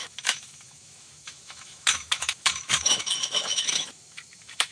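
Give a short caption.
Frame poles of a folding camp bed clinking and clattering as they are pulled from their carry bag and handled.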